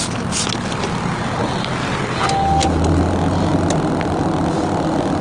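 A few short hisses of a spray bottle squirting waterless wash onto a car's side mirror. About halfway through comes a short beep with a click and a brief low hum.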